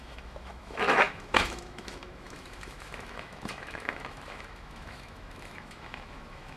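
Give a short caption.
Nukeproof Dissent downhill mountain bike being mounted and ridden off over asphalt.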